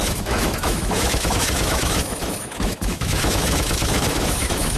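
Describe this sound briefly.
Film shootout gunfire: several guns firing rapidly in a near-continuous fusillade, with a few brief lulls.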